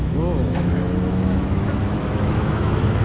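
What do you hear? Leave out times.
Road traffic heard from inside a car.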